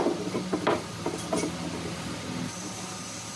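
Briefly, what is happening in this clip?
Hammer tapping on hardwood moulding pieces to seat them, in quick runs of several light strikes with short pauses between.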